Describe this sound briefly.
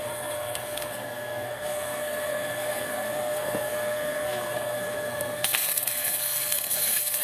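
Stick-welding arc striking on steel: a steady machine hum.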